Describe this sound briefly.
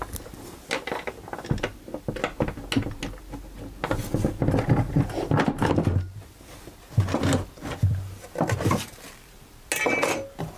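Wooden workpieces and hand tools knocked, slid and set down on a workbench.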